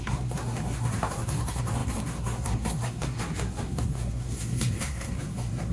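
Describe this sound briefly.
Two rabbits chewing dandelion leaves and stems: faint, quick crunching clicks over a low steady room hum.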